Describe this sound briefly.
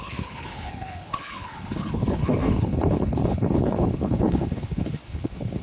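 Rushing noise of skis sliding over snow, coming in uneven surges.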